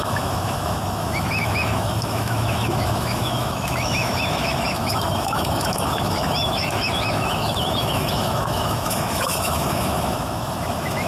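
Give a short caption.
Mute swan cygnets peeping in short, high calls, scattered throughout over a steady low background rumble, with a couple of sharp clicks.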